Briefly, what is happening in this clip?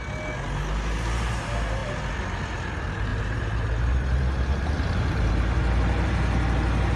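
GAZ-66 army truck's engine running as the truck drives slowly closer on a dirt road, its low hum growing steadily louder.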